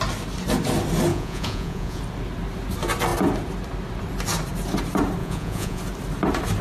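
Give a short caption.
Hand work on a wooden CD rack's hardboard back panel with a screwdriver.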